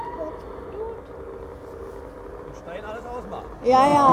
Amazing Front Garden Model Railway
This front garden model train setup is stunning complete with station, different types of DB locomotives plus all the accompanying sounds. It attracts a small, but admiring, crowd of adults, children and cameras. alike.